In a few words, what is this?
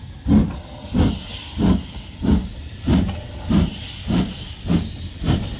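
steam locomotive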